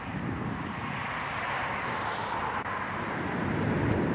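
Boeing 777 twin jet engines running on the runway, a steady rumbling roar that grows louder about three and a half seconds in.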